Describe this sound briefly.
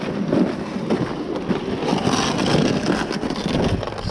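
Wind buffeting the microphone in steady, gusting rushes.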